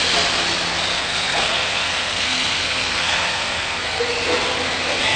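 Electric radio-controlled buggies racing on an indoor dirt track: a steady hissing whine from their motors, gears and tyres.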